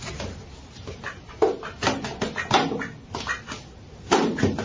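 A cat and a domestic duck squabbling: a run of short, sharp animal calls in quick succession, loudest in a cluster from about one and a half to three seconds in and again just after four seconds.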